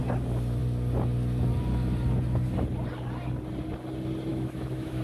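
Motorboat engine running steadily at cruising speed.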